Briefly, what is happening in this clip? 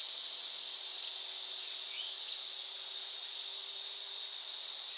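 A steady high insect chorus.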